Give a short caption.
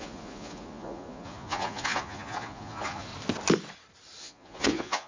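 Scattered sharp knocks and clicks.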